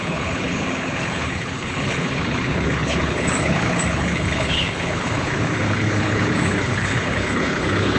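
Diesel engine of a Hino RM280 Jetbus 3 tour bus running as the bus pulls away and drives past close by, a steady drone that grows a little louder about one and a half seconds in.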